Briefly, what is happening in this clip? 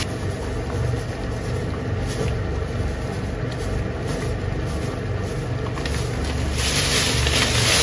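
Curry simmering in a frying pan on a gas stove, bubbling steadily over a constant low hum.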